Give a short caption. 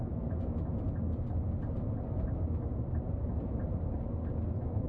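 Coach bus driving at highway speed, heard from the driver's cab: a steady drone of engine and road noise with a constant hum running through it.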